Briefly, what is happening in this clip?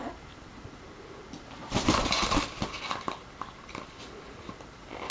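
A blue-fronted Amazon parrot attacking a plastic drink bottle.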